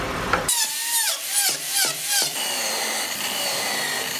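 A bandsaw running and cutting through a thick block of wood. About half a second in, it changes to a lathe driven by an electric drill motor, with a chisel cutting a spinning wooden wheel and giving repeated falling squeals. A few sharp clicks come near the end.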